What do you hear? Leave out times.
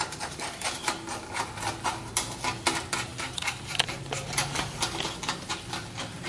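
Light, irregular clicking and crinkling as bubble wrap and the exhaust pipe sections are handled and pushed together, over a faint low steady hum.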